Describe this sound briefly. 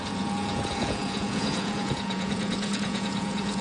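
Small snack-puffing food extruder running steadily under its electric motor, a constant hum with a higher whine over it, while the screw pushes out a continuous rope of puffed food.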